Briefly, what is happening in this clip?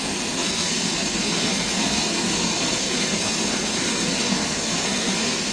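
Steady, even hiss of white noise, unchanging throughout.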